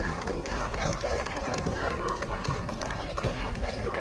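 Overlapping chatter and calls from several voices at once, many of them high-pitched like children's, none clear enough to make out as words.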